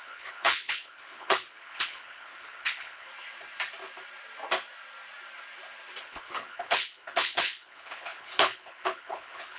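Pneumatic nail gun firing a series of sharp, irregularly spaced shots, with a quick cluster partway through, as the door jamb is nailed off after shimming.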